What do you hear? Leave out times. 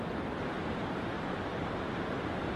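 Large waterfall in heavy flow pouring: a steady, dense rush of water.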